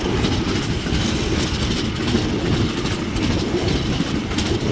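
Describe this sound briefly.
Container freight train's wagons rolling past at close range: a steady rumble of steel wheels on the rails.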